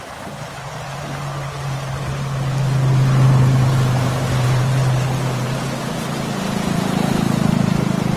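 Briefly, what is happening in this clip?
Fast-flowing river water rushing steadily in a channel.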